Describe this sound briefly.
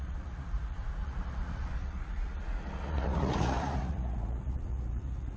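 Ford Expedition driving on a rural road, heard through a windshield-mounted camera: steady low engine and tyre rumble.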